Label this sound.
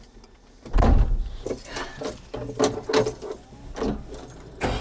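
tractor engine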